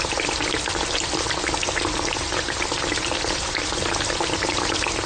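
Thick beef mechado stew sauce bubbling as it simmers in a pan: a steady patter of small pops, the sauce reducing and thickening.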